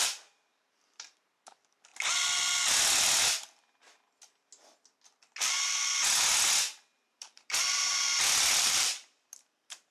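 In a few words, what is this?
power tool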